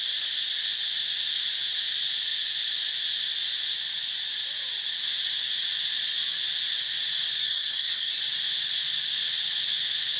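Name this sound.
insects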